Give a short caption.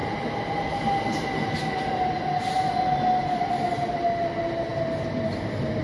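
c2c Class 357 Electrostar electric train pulling into a station and braking, with wheel and rail noise throughout. A falling whine from its traction motors as it slows, and a thin steady high squeal over it.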